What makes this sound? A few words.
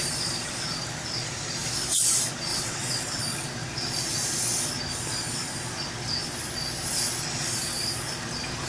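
snake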